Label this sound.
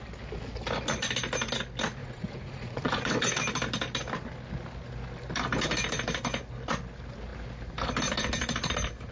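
cider press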